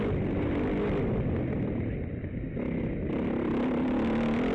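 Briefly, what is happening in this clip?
Enduro dirt-bike engine close to the microphone, revving up and down over and over as it rides the trail, with knocks and rattles from the bike over bumps.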